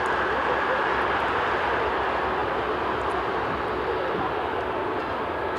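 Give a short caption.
Airbus A380-841's four Rolls-Royce Trent 970 turbofans running at low taxi power as the airliner rolls toward the runway.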